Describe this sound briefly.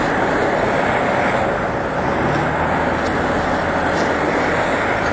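Steady rushing roar of Upper Yosemite Fall, an even noise with no breaks or surges.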